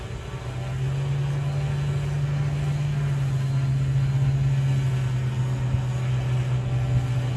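DJI Mavic Pro quadcopter in flight on 8331 low-noise propellers, giving a steady propeller hum. The hum grows louder about half a second in and then holds steady.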